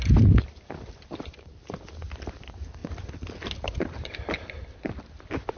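Footsteps and light taps on block paving while a small dog is walked on a leash, with one loud low thump about half a second in.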